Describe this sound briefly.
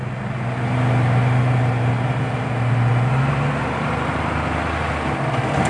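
Komatsu PC120-5 hydraulic excavator's diesel engine running under changing load while it digs and swings, its pitch rising and dropping several times.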